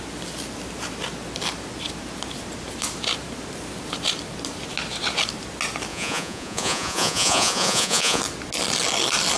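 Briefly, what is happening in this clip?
Spatula pressing and scraping boiled potatoes through a stainless wire-mesh noodle strainer: scattered light scrapes and taps on the mesh.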